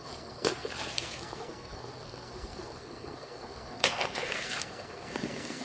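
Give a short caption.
Muddy water sloshing and splashing in a flooded rice paddy.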